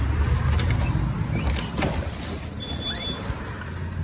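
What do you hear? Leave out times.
Wind rumbling on the phone's microphone, with a few clicks as a glass-paned wooden front door is opened and walked through.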